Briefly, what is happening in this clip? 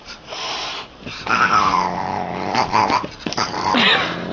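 A Siamese cat and a dog play-fighting: several loud, wavering yowls over a steady low growl.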